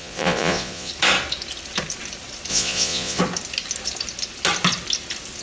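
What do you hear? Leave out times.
Flour-and-egg-dredged chicken pieces frying in hot oil in a stainless steel skillet.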